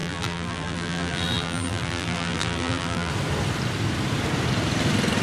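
Road traffic running past: a steady, dense engine rumble from passing vehicles, with a short high tone about one and a half seconds in.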